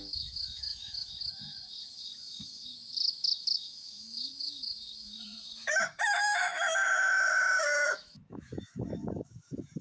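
A rooster crows once, loud and drawn out, about five and a half seconds in, over an insect's steady high, rapidly pulsing chirp. Irregular low thumps and rustles follow near the end.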